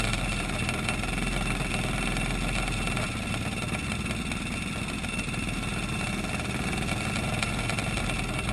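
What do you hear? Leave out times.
Small single-cylinder flathead racing kart engines idling steadily, several at once, with no revving.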